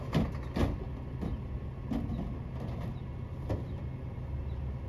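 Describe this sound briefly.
Mack LEU CNG garbage truck with a McNeilus rear-loader body running steadily at the curb.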